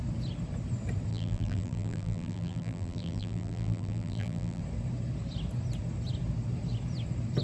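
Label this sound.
outdoor ambience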